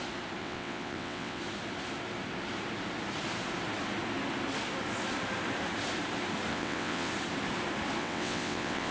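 Loud, steady rumble of transit traffic in an underground station tunnel, with sharp clacks coming irregularly about once a second.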